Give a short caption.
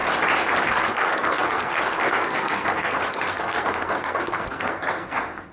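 A small group of people applauding.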